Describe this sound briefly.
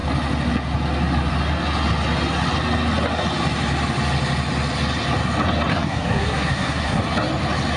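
Hitachi hydraulic excavator's diesel engine running steadily as the machine works and swings.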